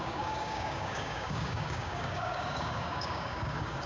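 Indoor volleyball rally: the ball is struck about four times by players' hands and arms, each hit a sharp smack, with brief squeaks from sneakers on the court. Everything echoes in a large gym hall.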